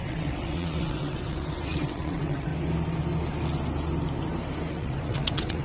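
Outdoor ambience of steady insect chirring over a low steady hum, with a few sharp clicks about five and a half seconds in.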